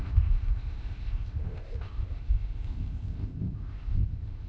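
V/Line N class diesel-electric locomotive approaching at the head of a passenger train, its engine giving a steady, deep rumble.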